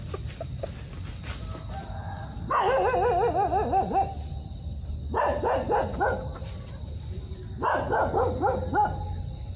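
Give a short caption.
Red junglefowl calling.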